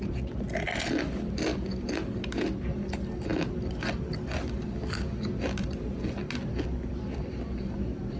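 Crisp crunching bites and chewing of a fried wonton, close to the microphone. The loudest crunches come about a second in, then the crunches come about twice a second and thin out over the next several seconds.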